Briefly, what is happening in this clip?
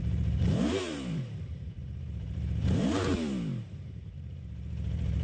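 Aprilia Tuono V4 Factory's V4 engine through its stock Euro 5 exhaust, running steadily at low revs.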